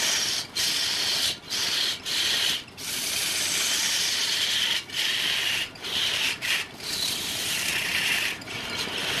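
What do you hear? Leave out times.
A long-handled turning tool scraping and cutting a large log spinning on a wood lathe: a loud, continuous hissing scrape as shavings peel off, broken by frequent brief gaps.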